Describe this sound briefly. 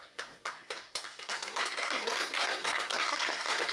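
Audience applause.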